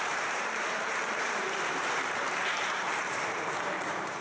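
Applause from a small crowd clapping steadily, easing off slightly near the end.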